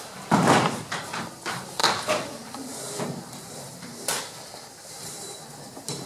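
Knocks and bumps of a small table and a chair being set down and shifted on a wooden stage. The loudest knock comes about half a second in, followed by several lighter knocks.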